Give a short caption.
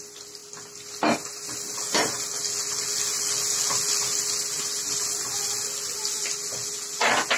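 Sliced sausage and chopped onion sizzling in oil in a pot.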